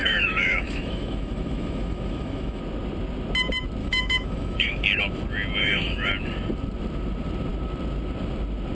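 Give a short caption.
Steady road and engine noise heard inside a car cruising at highway speed. It is loud and low.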